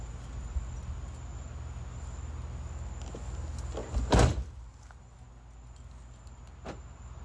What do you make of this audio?
Sound effects > Vehicles
car open & closed
door, slamming, vehicle